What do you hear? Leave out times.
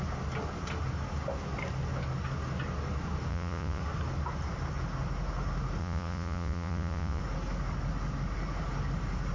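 AM General M998 Humvee's V8 diesel engine running with a steady low drone, and a few faint clicks.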